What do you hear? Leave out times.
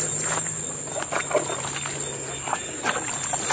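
Steady high-pitched trilling of field insects, with a scattering of soft knocks and scrapes from hoes chopping into wet soil.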